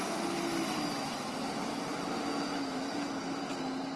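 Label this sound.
garbage truck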